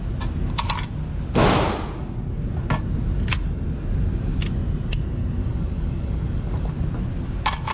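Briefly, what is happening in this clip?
Metallic clicks and clacks of a Rock Island VR80 12-gauge semi-automatic shotgun being handled at the receiver and box magazine.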